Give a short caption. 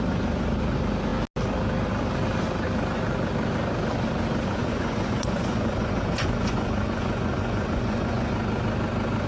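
Steady low mechanical drone and rumble, like an engine running at idle, with a few faint clicks.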